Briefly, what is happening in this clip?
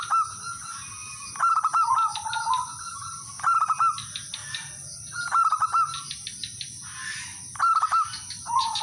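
Male zebra dove cooing.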